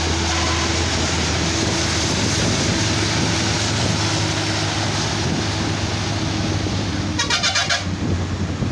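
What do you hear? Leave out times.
Heavy cargo trucks' diesel engines running with a steady low drone and road noise.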